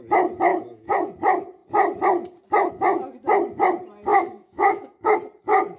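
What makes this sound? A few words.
dog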